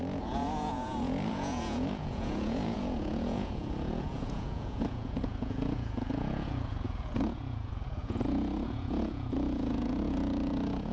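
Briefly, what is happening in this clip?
KTM 450 EXC's single-cylinder four-stroke engine heard onboard, revving up and down again and again as the rider works the throttle and shifts gears.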